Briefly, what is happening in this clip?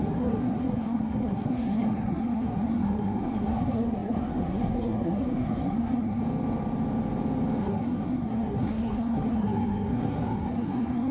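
A Class 158 diesel multiple unit running under power, its underfloor diesel engine drone and rail rumble heard from inside the carriage.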